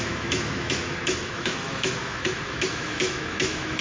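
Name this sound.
crossing signal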